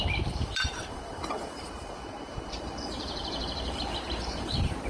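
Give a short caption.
Cast-iron stove parts clinking and knocking against each other and the table as they are handled and fitted together.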